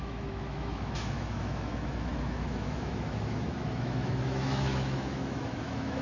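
Tractor-trailer trucks hauling shipping containers driving past: diesel engines running over the rush of tyres. A deeper engine hum swells from about halfway through as a second truck draws near.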